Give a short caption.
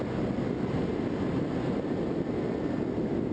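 Skywalker FPV model plane in flight, heard from its onboard camera: a steady rush of wind over the airframe with the drone of its electric motor and propeller, with a faint high whine.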